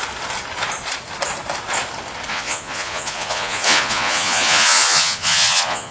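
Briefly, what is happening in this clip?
Outdoor ambience with small birds chirping in short, repeated high calls and scattered light clicks and rustles.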